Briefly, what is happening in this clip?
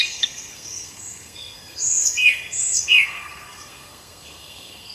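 Small songbirds chirping.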